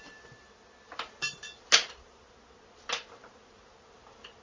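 Honeybee swarm buzzing steadily while bees are knocked off into a wooden hive box, with several sharp knocks. The loudest knock comes about two seconds in.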